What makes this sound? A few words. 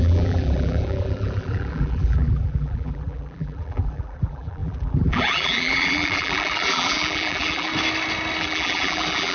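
jigsaw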